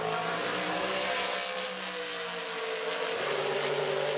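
GT1 race car engine running hard at high revs. Its pitch dips slightly, then rises again about two seconds in as the car accelerates.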